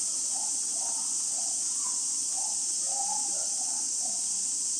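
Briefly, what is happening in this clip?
A dense summer chorus of cicadas droning without a break, a loud high hiss, with faint human voices underneath.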